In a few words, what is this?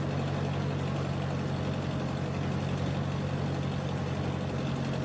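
tractor engine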